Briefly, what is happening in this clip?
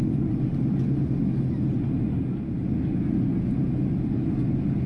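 Jet airliner cabin noise at a window seat in flight: a steady low rush of engine and airflow with a faint low hum under it.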